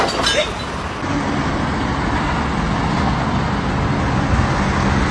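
A short burst of voices, then steady road traffic noise with a low car engine hum.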